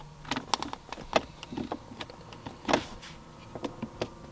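Irregular clicks of switches and buttons in a 2004 Cadillac XLR's cabin, with the faint hum of a small electric motor in the last second or so.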